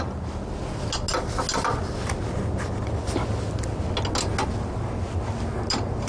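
A wrench clinking on the steel nuts and bolts of a shock-absorber mounting bracket as the set nuts are tightened. The clicks are sharp, metallic and irregular: a cluster between a half and one and a half seconds in, a few single ones after, and a louder one near the end.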